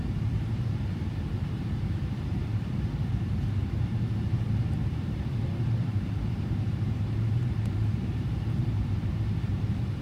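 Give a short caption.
Cabin noise of a Boeing 777-300ER on final approach, heard from a seat over the wing: a steady low drone from its GE90-115B turbofans and the airflow, with a few faint steady tones above it.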